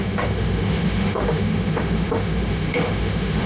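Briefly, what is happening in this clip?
Muscat pumpkin cubes tipped and stirred into a pot of vegetables sweating in olive oil.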